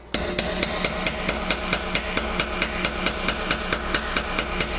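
Rapid, evenly paced hammer blows on a hardened steel cold chisel, about four or five a second, shearing chips off a bronze bar. The blows start about a third of a second in after a short pause, and each strike rings briefly.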